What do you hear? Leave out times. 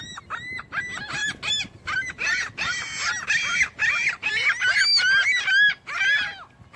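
Ring-billed gulls and Canada geese calling in a crowd at food: many short, rapid, overlapping cries.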